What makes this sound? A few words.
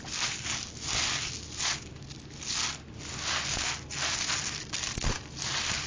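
coins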